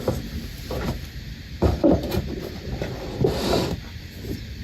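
Soft taps and knocks of an iPhone 15 Pro Max's cardboard retail box and its insert tray being handled and set down on a wooden table. The loudest knocks come about two seconds in and about three and a half seconds in, the second followed by a short sliding rustle of cardboard.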